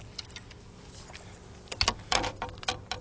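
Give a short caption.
Fishing tackle being handled: light rustling.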